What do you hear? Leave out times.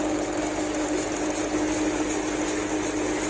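New Vishvakarma (NVT) thresher running at a steady speed, its belts, pulleys and drum giving a loud, even mechanical hum and rattle with a steady tone throughout.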